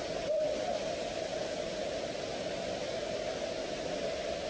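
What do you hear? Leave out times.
Stream water rushing over rocks in a narrow rock canyon: a steady rushing noise with a strong humming band in the low middle.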